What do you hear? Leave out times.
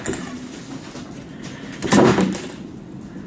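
Sharp metallic clacks from a homemade shear made of old circular saw blades snapping shut as it cuts pieces off an abrasive cutting disc.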